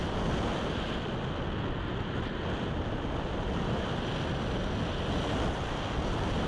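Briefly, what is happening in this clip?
Loud, steady rush of airflow buffeting the microphone of a camera mounted on a radio-controlled glider in flight.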